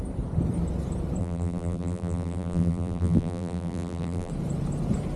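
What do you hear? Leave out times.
Wind buffeting a camera microphone mounted on the roof of a moving pickup truck, over the low rumble of the truck running.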